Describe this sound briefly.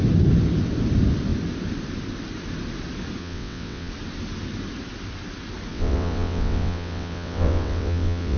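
Thunder rumbling again and again over steady rain. Several long, low rolls swell and fade.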